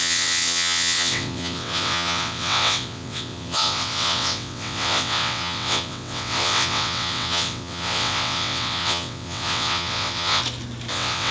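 A short hiss of aerosol hairspray lasting about a second and a half, then faint, repeated strokes of a bristle paddle brush smoothing hair back, with one sharp click about three and a half seconds in.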